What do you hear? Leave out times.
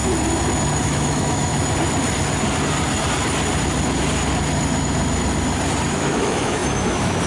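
CSX SD40-3 and GP40-3 diesel locomotives rumbling past at slow speed.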